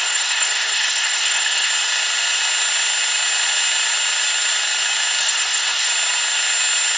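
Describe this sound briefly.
LEGO vacuum engine and its vacuum supply running, heard as a steady high hiss with a few fixed tones.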